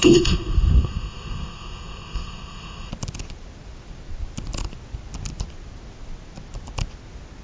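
A single rifle shot: a sharp crack with a brief ring, followed a moment later by a dull thud of the hit on the rabbit. After it, only faint scattered clicks and rustles.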